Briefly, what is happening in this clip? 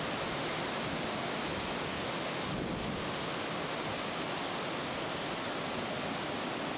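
Storm-force wind rushing through the treetops, a loud, steady roar of noise with no let-up.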